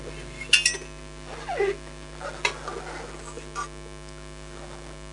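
Steady electrical mains hum, with a few light metallic clicks and taps as metal tongs lift a glowing piece of char out of the stove and set it on a metal sheet.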